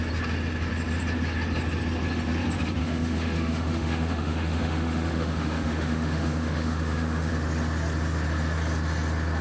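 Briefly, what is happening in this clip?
Heavy bulldozer diesel engine running steadily with a deep drone.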